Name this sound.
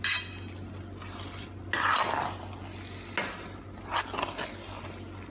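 spatula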